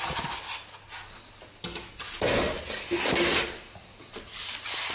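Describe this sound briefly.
Cardboard box and packaging being handled and opened: rustling and scraping.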